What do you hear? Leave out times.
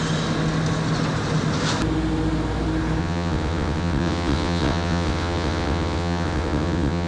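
Diesel engine of a tracked hydraulic excavator running steadily on a demolition site.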